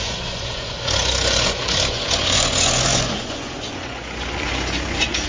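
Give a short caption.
Mahindra 575 DI tractor's diesel engine running as it pulls a trailer loaded with soil.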